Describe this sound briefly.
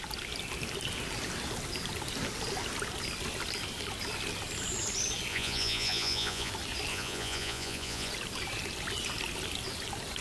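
Steady running-stream water ambience.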